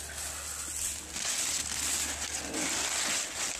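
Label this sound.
paper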